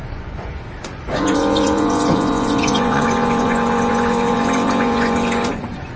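Electric dispenser pump on a large bottled-water jug filling a glass: the small motor runs and water pours, starting about a second in and cutting off shortly before the end.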